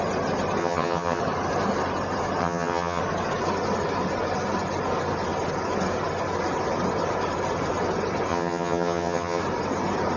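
Stone-cutting chain saw (QST3000D) mounted on a Caterpillar 444F2 backhoe loader, running steadily with its chain cutting into the stone. The loader's engine runs underneath as a constant low hum.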